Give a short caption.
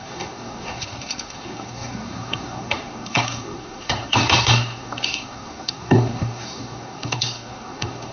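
Small brass lock parts and metal tweezers clicking and tapping against a plastic pin tray while a lock cylinder is disassembled: scattered light clicks.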